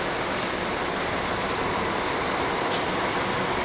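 Steady hum and rumble of a bus terminal with bus engines running, and one sharp click about three seconds in.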